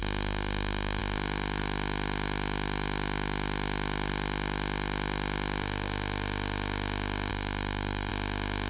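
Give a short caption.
Steady electrical hum over a faint hiss, with no other sound.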